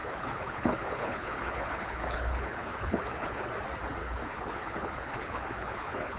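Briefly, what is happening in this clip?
Rain falling: a steady, even hiss with scattered drops ticking.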